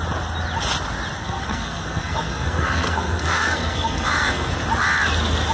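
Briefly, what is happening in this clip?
Crows cawing.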